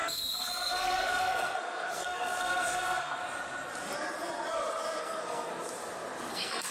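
Coaches and spectators shouting encouragement, the voices echoing in a gymnasium, with thumps of wrestlers hitting the mat.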